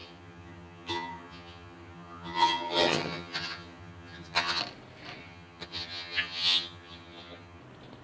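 A microwave-shrunken foil crisp packet being handled: a bump about half a second in, crinkling around two and a half seconds in, then a run of sharp clicks and taps.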